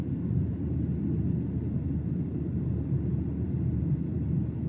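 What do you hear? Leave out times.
Steady low rumble of cabin noise inside a Boeing 737-800 airliner, the drone of its engines and airflow.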